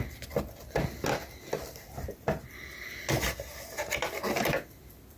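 Hands positioning a piece of fabric under the presser foot of a sewing machine: scattered light clicks, taps and rustles at an irregular pace, with the machine not running.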